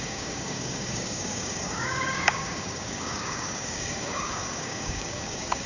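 A steady high insect chorus over outdoor background hiss. A short rising call a little after one and a half seconds in, and two sharp clicks, one just after it and one near the end.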